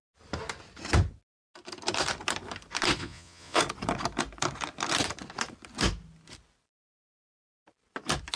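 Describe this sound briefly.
Aluminum attaché case being opened and closed: metal latches snapping, the lid and hinges clacking, and small rattles of the hardware. The sound comes as a series of sharp clicks and knocks in short clusters with pauses between.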